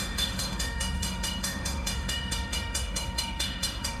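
Railroad crossing bell ringing in rapid, evenly spaced dings, over the low rumble of a freight train's tank car rolling through the crossing.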